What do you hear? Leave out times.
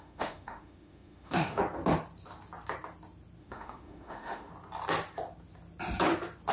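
A small cardboard toy box being handled and opened by hand: scattered taps, clicks and rustles of card and plastic packaging, with short quiet gaps between them.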